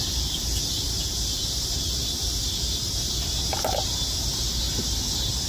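Steady high-pitched chorus of insects, with a low steady rumble underneath and one short sharp click about three and a half seconds in.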